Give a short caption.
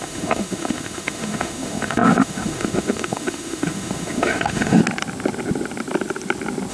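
Underwater water noise picked up through a camera housing as a freediver descends: muffled gurgling and rushing water, with sharp irregular knocks and thumps scattered throughout.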